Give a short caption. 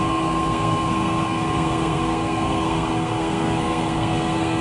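Boeing 737 jet engines heard from inside the passenger cabin during the climb after takeoff: a loud, steady drone with a steady whine on top.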